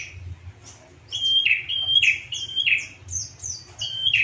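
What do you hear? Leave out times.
Prinia (prenjak) calling.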